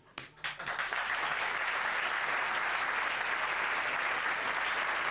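Audience applauding. The applause breaks out about half a second in, after a brief quiet, and then holds steady.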